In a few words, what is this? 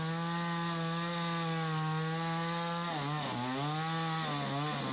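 chainsaw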